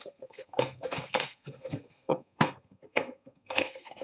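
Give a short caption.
Hands handling a clear plastic bag holding a hockey puck and opening a small cardboard puck box: irregular crinkling, rustling and small clicks, coming and going in short bursts.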